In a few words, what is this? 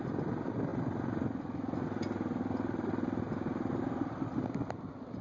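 ATV engine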